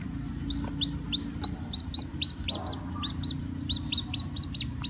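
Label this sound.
chick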